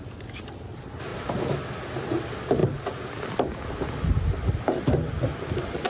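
Handling noise from a green net crab trap being moved about: rustling with scattered clicks and knocks, and a few low thumps about four to five seconds in. A steady high insect trill sounds for the first second.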